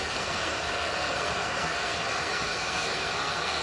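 A steady, even rushing noise with nothing standing out from it.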